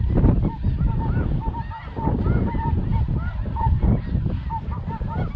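A large flock of snow geese calling, with many short, high yelping notes overlapping without pause, over a low rumble of wind and blanket fabric on the microphone.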